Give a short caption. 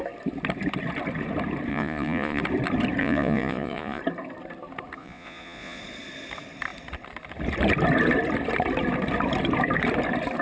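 Scuba regulator breathing heard through a camera's waterproof housing.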